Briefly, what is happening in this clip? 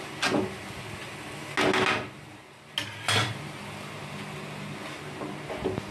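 Metal spoon stirring and scraping in a metal pot of egg curry, with many clinks and scrapes against the pot, a few of them loud, over a steady sizzle from the cooking curry.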